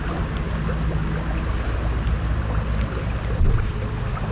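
Low wind rumble on the microphone over the steady wash of the river, with one dull thump a little past halfway.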